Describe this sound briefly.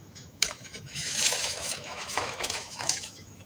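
Scissors snipping through a thin paper pattern.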